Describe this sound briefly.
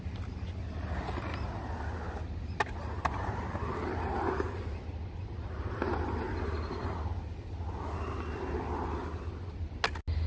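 Skateboard wheels rolling over a concrete bowl: a steady rumble that swells and fades as the board carves, with a few sharp clicks along the way.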